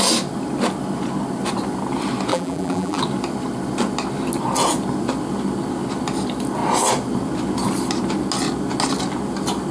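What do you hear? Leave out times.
Chopsticks clicking and scraping against a lacquered bowl during eating, in scattered irregular taps, with a few short chewing and mouth sounds in between.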